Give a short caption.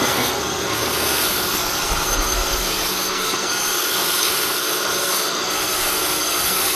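Portland 1750 PSI electric pressure washer running and spraying, a steady hiss of water jet over the motor and pump hum.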